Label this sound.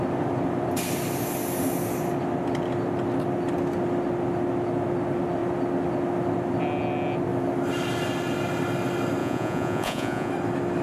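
electric train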